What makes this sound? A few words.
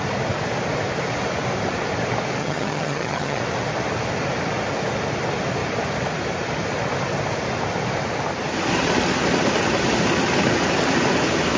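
stream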